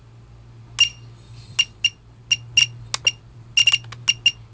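ToolkitRC Q6AC battery charger's key beeper giving about a dozen short, high-pitched beeps at uneven intervals, some in quick pairs, as its scroll wheel is turned and pressed to move through the menu.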